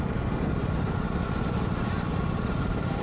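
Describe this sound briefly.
A motor engine running steadily with a fast, low, even throb.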